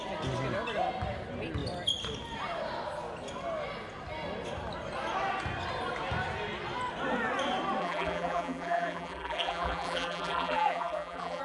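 A college basketball game heard from the stands of a large gym: a basketball bouncing on the hardwood court amid players' and spectators' voices, echoing in the hall, with sharp knocks about two seconds in and again near the end.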